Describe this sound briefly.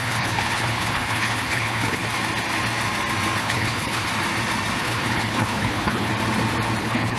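Bradley Fighting Vehicle's diesel engine running steadily.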